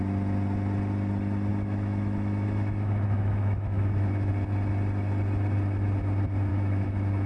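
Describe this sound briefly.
Suzuki GSX1300R Hayabusa's inline-four engine under way.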